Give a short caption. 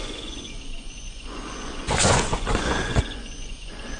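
Crickets chirping steadily in a quiet night-time ambience, a high repeating trill.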